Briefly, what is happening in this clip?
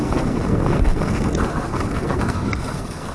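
Mountain bike rolling fast down a dirt trail covered in dry leaves: tyre noise over leaf litter and dirt with rattles and clicks from the bike, and wind buffeting the microphone.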